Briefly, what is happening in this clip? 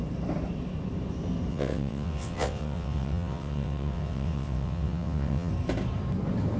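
Steady low rumble of a Shinkansen bullet train running, heard from inside the carriage. A handful of short sharp clicks and knocks sound over it, the first as the toilet cubicle's door lock is worked.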